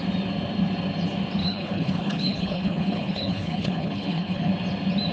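Electric clipper-blade sharpening machine running steadily with a low hum as its flat grinding disc spins. Short, faint high chirps recur every second or so above it.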